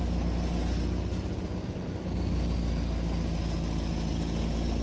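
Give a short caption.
Caterpillar 955 track loader's diesel engine running steadily as the machine moves.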